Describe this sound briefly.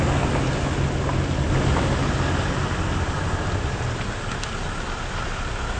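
Vehicle road and engine noise with wind buffeting, steady through most of the clip.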